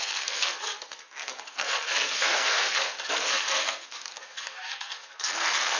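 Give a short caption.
Latex modelling balloons rubbing and crackling against each other and the hands as they are twisted and fixed together. The handling is dense and continuous.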